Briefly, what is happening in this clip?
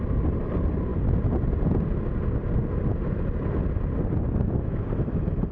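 Wind buffeting the microphone over a KTM RC single-cylinder sport bike's engine running at riding speed, a loud, steady rush.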